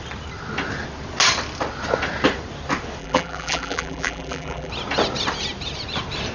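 A single moderated shot from a Daystate Red Wolf Safari .22 PCP air rifle, a sharp crack about a second in. It is followed by a run of smaller sharp clicks and ticks. Near the end comes a brief scratchy flutter.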